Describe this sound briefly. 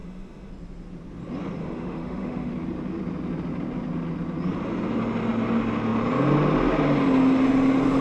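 Jet ski engine powering a flyboard.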